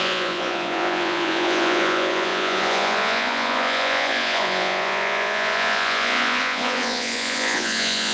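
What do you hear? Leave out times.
Race car engine revving hard up and down again and again through the slalom gates, pitch climbing and dropping with each throttle lift and gear change, with tyre squeal.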